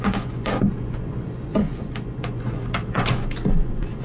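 A repaired laptop charger cable being handled and laid out on a wooden workbench: a series of light, irregular clicks and taps as its plugs and cable knock against the board.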